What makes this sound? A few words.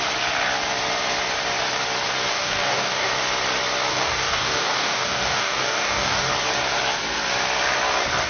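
drill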